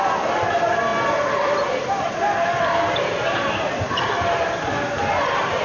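Crowd noise in a basketball arena, many voices at once, with a basketball bouncing on the hardwood court during play.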